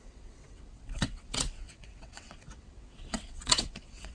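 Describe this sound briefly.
Trading cards being flipped through by hand and laid on a table: faint, scattered flicks and slides of card stock.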